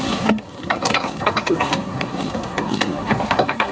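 An irregular run of sharp mechanical clicks and knocks. The sound drops briefly about half a second in, and the clicks come thicker near the end.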